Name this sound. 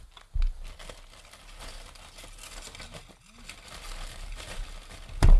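rustling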